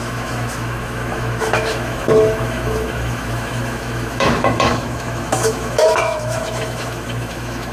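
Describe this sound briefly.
A spoon clinking and scraping against cookware as chopped bell peppers and onions are spooned into a pot of chicken: many short, irregular clinks, a few of them ringing briefly.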